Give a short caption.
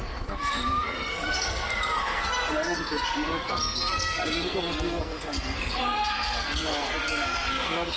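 Basketball game sound: the ball bouncing as it is dribbled on the hardwood court, under many overlapping shouting voices of players and crowd in the sports hall.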